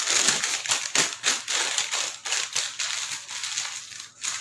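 Brown paper takeaway bag rustling and crinkling as it is handled, a dense run of small crackles.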